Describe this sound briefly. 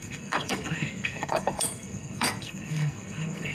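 Metal hand tools clinking and tapping in scattered, irregular strokes, with a few louder knocks among them.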